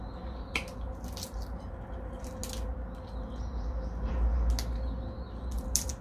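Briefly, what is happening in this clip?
Shell of a large cooked prawn being peeled by hand.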